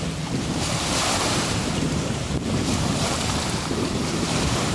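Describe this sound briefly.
A faint steady hiss.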